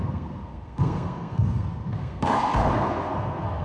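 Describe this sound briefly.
A four-wall handball rally.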